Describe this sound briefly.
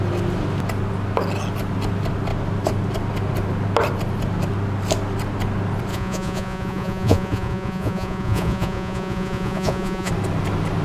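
Cleaver chopping raw aromatics on a wooden log chopping board: irregular knocks of the blade on the wood, over a steady low hum.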